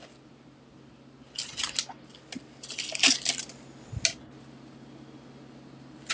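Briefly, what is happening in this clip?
Rustling of packaging and clinks of thick pieces of broken glass tipped out onto a wooden plaque. It comes in several short bursts with pauses between.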